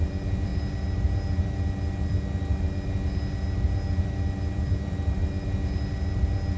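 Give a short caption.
Quadcopter drone's propellers running in a steady buzz, with several constant whining tones over a strong low rumble.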